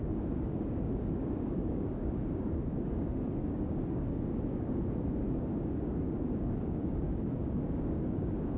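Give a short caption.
A steady, even low rumbling noise with no rhythm, swells or pitch.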